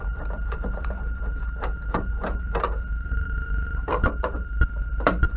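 Irregular clicks and knocks of hands handling the plastic cabinet of a CRT television, coming more often in the second half, over a steady high tone.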